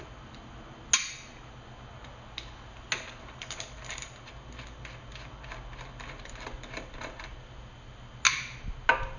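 Scattered small clicks and ticks of a screwdriver backing out the cover screws of a small Briggs & Stratton lawn mower carburetor, with a few sharper metallic clicks about a second in and again near the end. A faint steady low hum underneath.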